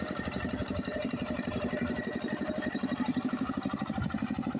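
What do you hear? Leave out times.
Yanmar two-wheel hand tractor's single-cylinder diesel engine running steadily under load as it pulls a moldboard plough through wet paddy mud.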